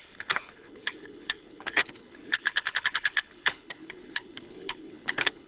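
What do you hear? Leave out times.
Trewhella monkey grubber, a lever-operated hand winch, being worked.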